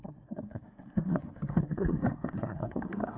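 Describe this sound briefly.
Underwater sound from a diving camera: water rushing and gurgling past it in surges, with many small clicks and knocks.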